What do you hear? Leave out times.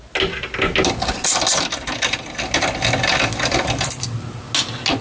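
A screwdriver backing out the screws that hold a TV power supply board to its metal chassis: a fast run of small clicks and rattles with a low hum underneath.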